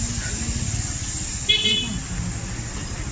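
Motorcycle engine running slowly close by, with a short, high-pitched horn honk about one and a half seconds in.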